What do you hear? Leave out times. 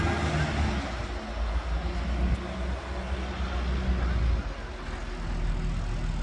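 A large marina boat forklift's engine running while it carries a boat on its forks.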